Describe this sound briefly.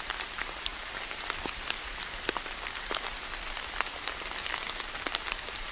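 Steady rain falling, an even hiss dotted with many separate drop ticks.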